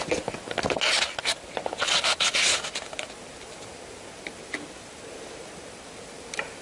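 Rustling, scraping and clicking as a pulse transducer's cable and plug are handled and pushed into an input socket on a lab data-acquisition unit. The noise is busiest in the first three seconds, then goes quiet with a few faint clicks.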